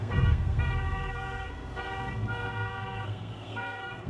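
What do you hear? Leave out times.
Many car horns honking together in long, overlapping blasts from a moving convoy, with short breaks.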